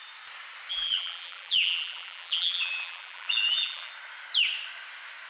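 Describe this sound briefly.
Osprey calling: a run of sharp whistled calls.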